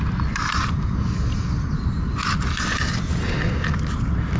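Scattered clicks and rustles of handling, in a few short clusters, over a steady low rumble.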